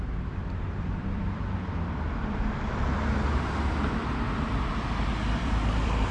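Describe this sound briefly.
A car passing on the street.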